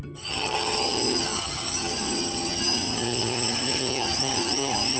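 Motor and propeller of a small RC aerobatic plane hovering nose-up, a steady buzzing pitch with a high whine. From about four seconds in, the pitch rises and falls rapidly, about three times a second, as the throttle is worked to hold the hover.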